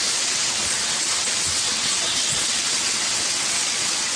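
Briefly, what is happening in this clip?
Steady rushing of a mountain stream.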